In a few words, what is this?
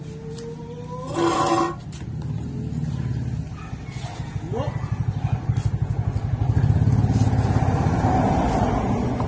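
motorcycle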